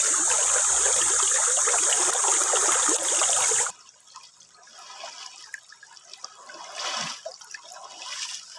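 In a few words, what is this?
flowing water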